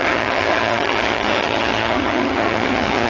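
Several auto race motorcycles racing around an oval track, their engines blending into one loud, steady drone with a low hum beneath.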